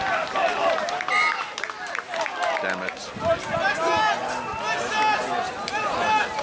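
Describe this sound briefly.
Several voices shouting and calling over one another, with no clear words: players and sideline spectators at a rugby match during play.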